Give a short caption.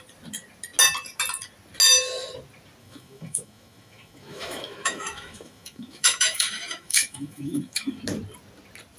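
Metal spoon and fork clicking and scraping against a ceramic bowl while eating. A few strikes ring briefly.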